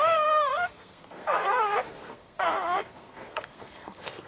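Newborn dachshund puppy crying: three high, wavering squeals, each under a second long, while its mother licks it. A few faint short clicks follow the last cry.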